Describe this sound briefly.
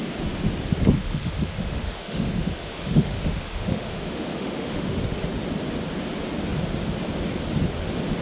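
Wind buffeting an action camera's microphone: a low, steady rumble with irregular louder gusts.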